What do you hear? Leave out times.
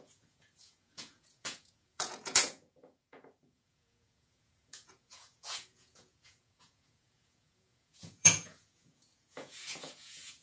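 Scattered clinks and knocks of metal tools and parts against a Fordomatic two-speed automatic transmission case on a cardboard-covered cart.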